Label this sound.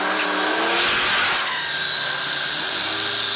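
race car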